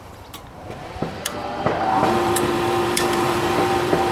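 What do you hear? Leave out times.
Gas forge being lit with a handheld gas torch.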